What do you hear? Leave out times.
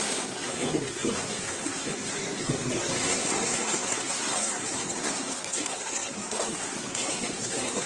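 Small waves washing up on a sandy beach.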